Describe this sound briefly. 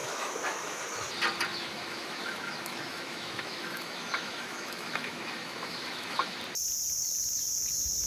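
Tropical outdoor ambience dominated by a steady, high-pitched insect drone, with scattered faint clicks and rustles.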